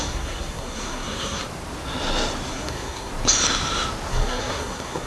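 A person breathing noisily through the nose close to the microphone: short, slightly whistling breaths about once a second.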